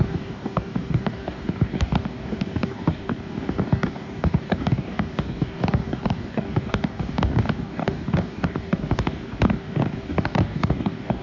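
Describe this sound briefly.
Fireworks bursting.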